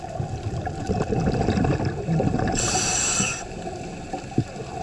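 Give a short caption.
Scuba diver breathing through a regulator underwater.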